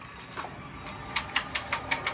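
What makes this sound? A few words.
clicks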